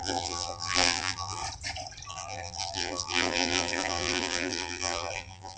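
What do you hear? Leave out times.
Water running from a garden hose into a large tub, splashing and trickling against the tub's side as it fills around a potted plant, with the flow louder and fuller at times.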